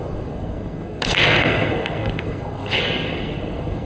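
A pool cue strikes the cue ball hard about half a second in, a sharp click followed almost at once by the clack of the cue ball hitting the object ball. A softer knock follows about two and a half seconds in as the balls travel the table.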